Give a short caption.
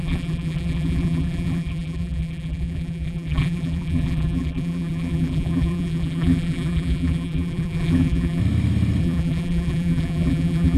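Motorcycle engines on a slow group ride, heard from a helmet camera as a steady low rumble.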